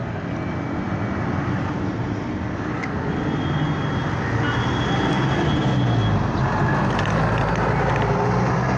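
Steady city road traffic, with a passing vehicle's low rumble building up in the second half.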